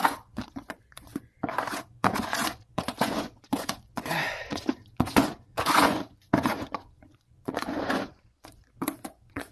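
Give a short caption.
A hand tool scraping and stirring a gritty paste in a bucket.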